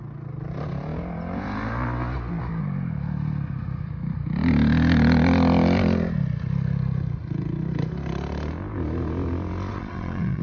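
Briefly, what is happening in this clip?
Dirt bike engine heard from a distance, revving up and down as the bike rides the track.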